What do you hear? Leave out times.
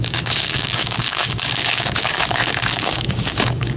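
Foil trading-card pack wrapper being torn open and crinkled in gloved hands.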